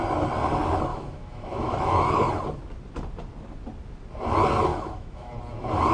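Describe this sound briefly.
Walking-foot sewing machine stitching through vinyl in five short runs with brief pauses between, going slowly to keep the foot in a curved French seam.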